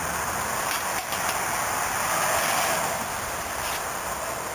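Street traffic noise, with a car going past and swelling a little about two to three seconds in, and a couple of short clicks around a second in.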